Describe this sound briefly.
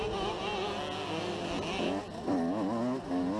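Onboard sound of a motocross bike's engine revving hard as it races.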